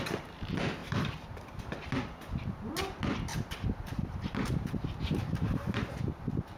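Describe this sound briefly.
Basketball bouncing on concrete in an irregular run of sharp knocks, with sneakers scuffing during a one-on-one game.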